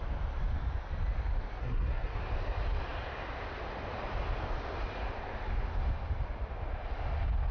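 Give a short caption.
An airliner passing.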